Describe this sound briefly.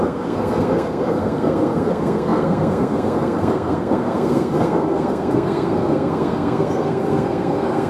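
London Underground Northern line 1995 Stock train running through a tunnel, heard from inside the carriage: a loud, steady rumble of wheels on rail with a humming drone and occasional rail clicks.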